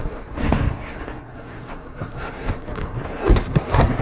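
Cardboard box flaps being pulled open by hand: irregular scraping and rustling of corrugated cardboard, busiest near the end.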